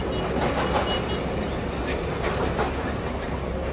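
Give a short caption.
Diesel engines of crawler excavators running steadily under load, with a constant hydraulic whine.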